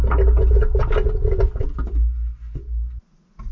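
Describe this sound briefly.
Front-loading washing machine drum coming off its spin.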